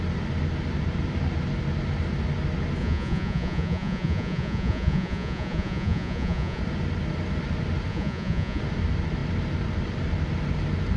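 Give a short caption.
Steady cabin noise of a Boeing 787-8 airliner taxiing: a low rumble with a constant engine and air-system hum at taxi power, unchanging throughout.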